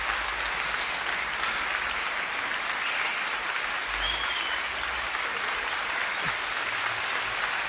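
Steady hiss of background noise, with low rumbles now and then.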